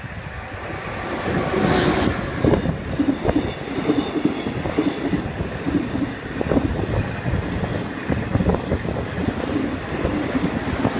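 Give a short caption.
Freight train passing through the station at speed.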